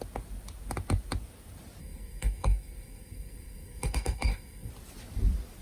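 Fingers handling a vintage hard-rubber lever-filler fountain pen, the Stephens Leverfil No. 76, making small clicks and taps against the barrel. A few faint clicks come first, then two sharper clicks near the middle, a quick run of four clicks a little later, and a softer knock near the end.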